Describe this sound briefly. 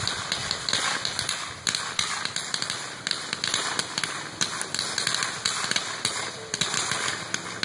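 Fireworks crackling: a dense, continuous run of rapid sharp pops from crackle-effect stars and comets.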